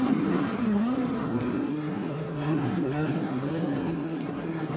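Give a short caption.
Car engine revving up and down over and over as it is driven hard in a drift, with tyres skidding.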